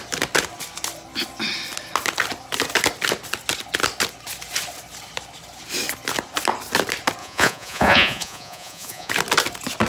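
A tarot deck being shuffled by hand: a run of quick, irregular card slaps and flicks, with one louder swish about seven and a half seconds in.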